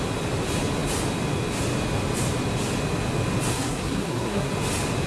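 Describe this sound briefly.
Steady machinery noise of a car-body pretreatment spray tunnel.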